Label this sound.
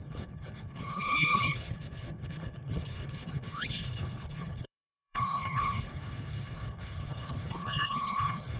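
monkey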